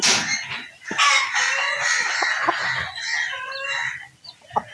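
Rooster crowing: one long drawn-out call starting about a second in and lasting about three seconds, after a short sharp burst of sound right at the start.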